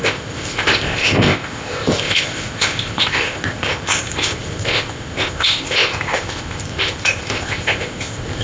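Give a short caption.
Close eating sounds: a person chewing goat meat and noodles.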